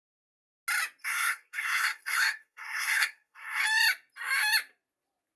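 A chicken calling loudly: seven squawking calls of about half a second each in quick succession, the later ones rising in pitch, then stopping.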